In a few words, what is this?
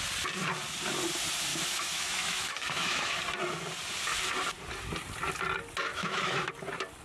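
frying meat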